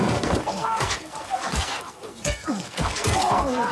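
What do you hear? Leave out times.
A fistfight.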